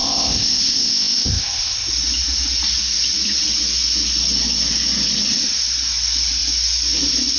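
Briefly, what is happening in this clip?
Kitchen faucet running steadily, water splashing into the sink.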